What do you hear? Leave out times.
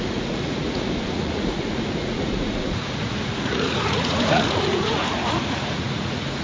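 Steady rushing noise, like running water or wind.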